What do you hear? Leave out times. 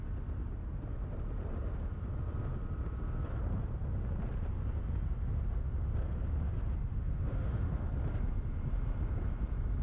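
Wind buffeting the microphone of a motorcycle ridden at speed, a heavy, steady rumble with the engine only faintly underneath.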